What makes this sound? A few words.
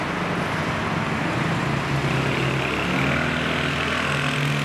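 street traffic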